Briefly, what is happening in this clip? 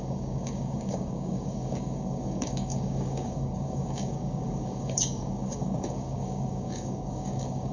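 Flat mop sliding over floor tiles, with a few sharp taps over a steady low hum.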